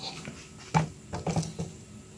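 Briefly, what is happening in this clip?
A scattering of faint, short clicks and light knocks, about eight in all, as a measuring gauge is handled and moved toward the engine's cylinder bore.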